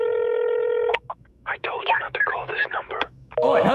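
Telephone ringing tone heard on the line of a flip phone: one steady tone held for about a second, ending in a click as the call is answered. A voice follows.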